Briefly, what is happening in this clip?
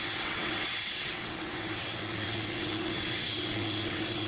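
Boeing 747-400F freighter's four jet engines running loud and steady.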